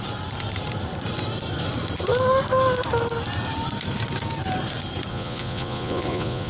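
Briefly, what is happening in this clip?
Small wood campfire of split kindling crackling and popping in a steel fire ring, with many sharp irregular snaps.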